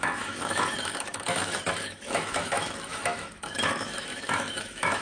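A dense, irregular clatter of small hard objects clinking and rattling, with many quick knocks.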